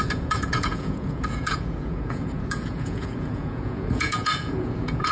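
Serving utensils clinking against a ceramic plate as food is dished up: a scatter of short, sharp clinks, several in the first couple of seconds and a louder cluster near the end.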